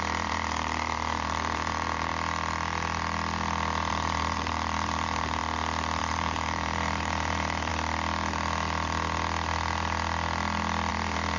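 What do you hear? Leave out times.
Homemade replica of a 1945 Thorning Monsun two-stroke model diesel engine running steadily at an even speed.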